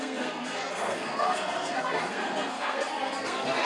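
Crowd chatter: many people talking at once in a packed room, a steady hubbub of overlapping voices with no single voice standing out.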